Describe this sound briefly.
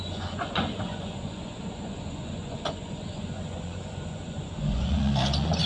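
Hitachi hydraulic excavator's diesel engine running steadily, with a few sharp metallic clicks.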